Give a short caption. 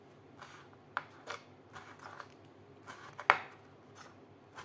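Knife cutting fruit into slices and small dice on a wooden cutting board: irregular knocks of the blade on the board.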